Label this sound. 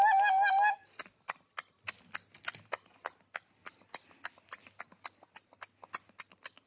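dog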